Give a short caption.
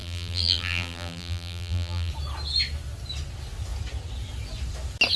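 Young chicks and ducklings peeping.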